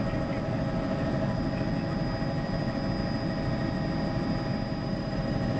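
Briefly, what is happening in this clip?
Helicopter in flight heard from inside the cabin.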